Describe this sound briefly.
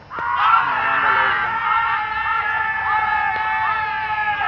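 Cricket fielders shouting together as a wicket falls.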